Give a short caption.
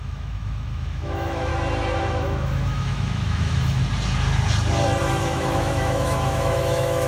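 Horn of a Norfolk Southern GE ES44AC diesel locomotive sounding for a grade crossing.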